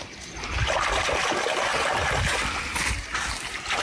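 Water trickling and splashing, starting about a second in and running on unevenly.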